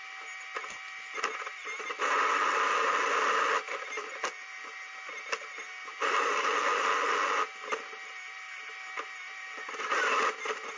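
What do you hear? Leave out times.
Excavator heard from inside the cab: a steady running sound.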